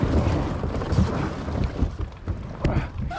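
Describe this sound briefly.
Small waves breaking and washing over a pebble beach and around a kayak's hull as it is launched through the shorebreak, with wind buffeting the microphone.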